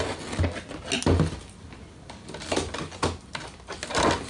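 A cardboard-and-plastic doll box being handled and worked open: a handful of separate sharp knocks and clacks of the packaging, the loudest about a second in.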